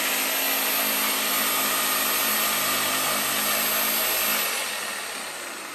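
Electric jigsaw at its top speed setting, its blade cutting through plywood: a steady motor and sawing noise that fades away over the last two seconds.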